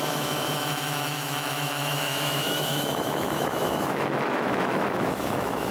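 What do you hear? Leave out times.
M690L drone's electric motors and propellers whirring in flight, the pitch of the whine drifting up and down as the motors change speed.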